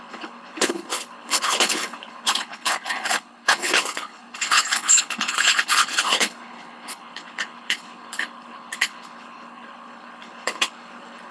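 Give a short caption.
Dishes, utensils and containers clinking and knocking on a kitchen counter in scattered clatters.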